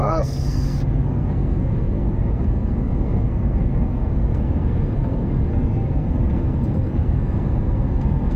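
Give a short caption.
Truck engine and road noise heard from inside the cab while driving, a steady low rumble.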